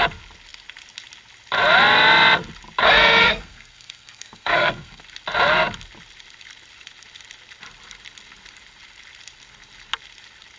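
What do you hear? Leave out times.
A cat meowing.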